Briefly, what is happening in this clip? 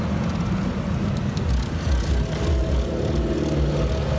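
Handheld battery-powered milk frother whirring in a plastic cup, whisking drink powder into hot water, over a steady low rumble of road traffic.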